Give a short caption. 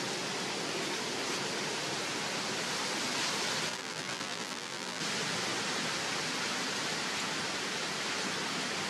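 Steady outdoor background hiss, even and unchanging.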